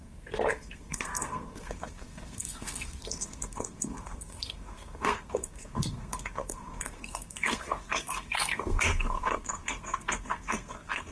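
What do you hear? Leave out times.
Close-miked eating sounds: chewing, with a dense, irregular run of quick mouth clicks and lip smacks.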